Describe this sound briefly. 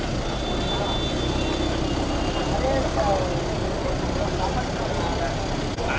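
A car's engine running steadily at low speed, with scattered voices of people around the car.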